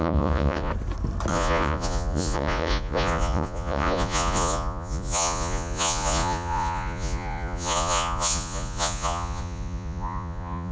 Sound effects > Objects / House appliances
Dây Chì Gõ Ống Thép Hình Chữ Nhật Dài 2 - Wire Hit Steel Pipe
Wire hit long metal pipe. Use iPhone 7 Plus smart phone 2025.12.30 17:03